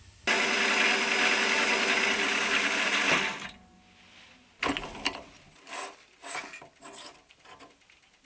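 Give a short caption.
Mini lathe running steadily while a reamer in the tailstock chuck cuts into a part held in the ER collet.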